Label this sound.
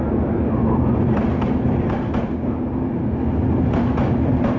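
passenger train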